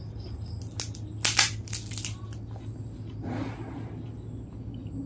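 A crisp kerupuk cracker crackling and snapping, with loud sharp crunches about one and a half and two seconds in, then a softer rustle.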